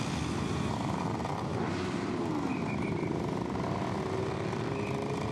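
A crowd of motorcycle and scooter engines running together at low speed, some revving. Near the middle one engine's pitch dips and then climbs, settling into a steady note.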